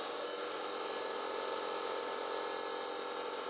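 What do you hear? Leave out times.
A DeWalt D28710 14-inch abrasive chop saw's cut-off wheel grinds steadily through 1/8-inch-wall, 3-inch square steel tubing under load. It makes a loud, continuous high-pitched grind over the motor's steady whine.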